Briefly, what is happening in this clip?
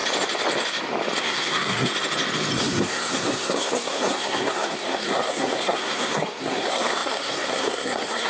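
Diesel engines of heavy earthmoving machinery running steadily as they work, with a few brief knocks.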